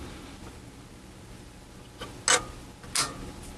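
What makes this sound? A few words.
handling clicks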